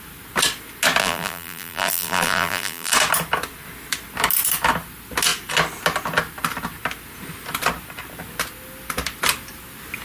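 Small wrench clicking and scraping against the hex bushing nuts of Guyker locking tuners as they are tightened down on a guitar headstock: irregular light metallic clicks in short clusters.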